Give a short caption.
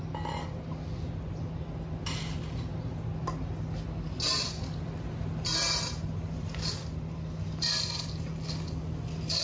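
Dry dog kibble rattling out of a stainless steel bowl into a row of stainless steel feeding bowls, with metal bowls clinking against each other, in about a dozen short, irregular bursts.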